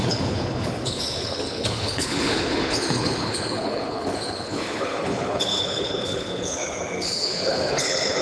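Indoor futsal play in a sports hall: many short high squeaks of players' shoes on the court floor, a few sharp ball kicks, and occasional player shouts, all echoing in the hall.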